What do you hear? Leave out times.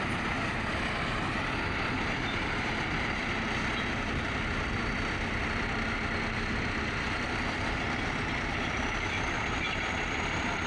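Heavy diesel engines of a crawler bulldozer and a farm tractor running steadily.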